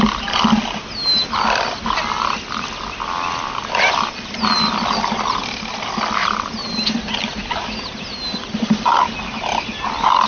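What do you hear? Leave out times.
Many harsh, guttural croaking calls overlapping from a crowd of great egrets and herons, coming irregularly throughout, with a few short high whistled notes that drop in pitch.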